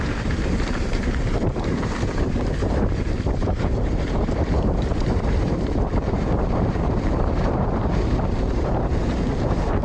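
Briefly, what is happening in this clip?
Wind buffeting an action camera's microphone as a Pace RC295 mountain bike rolls down a dirt singletrack, with tyre noise on the grit and small rattles and clicks from the bike throughout.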